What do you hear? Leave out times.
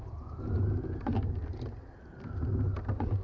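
Wind buffeting the microphone in a gusty low rumble, with a distant siren slowly wailing up and down behind it and scattered sharp clicks and knocks close by.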